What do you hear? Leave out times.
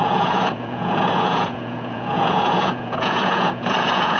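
A 1981 Delta 12-inch wood lathe running with a steady motor hum while a gouge cuts across the face of a spinning spalted maple blank.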